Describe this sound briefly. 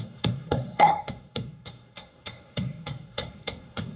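A metal spoon scraping and stirring coarse-ground moong dal roasting in an iron kadhai.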